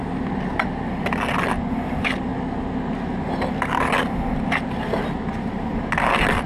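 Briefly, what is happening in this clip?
Steel brick trowel scraping and cutting wet mortar on brick and block: a steady run of short, irregular scrapes and taps as bricks are buttered and laid. A faint steady low hum runs underneath.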